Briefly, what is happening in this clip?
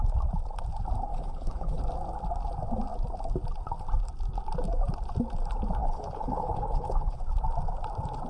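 Water sloshing and gurgling around a camera held underwater, a steady muffled rush with a deep rumble and no distinct events.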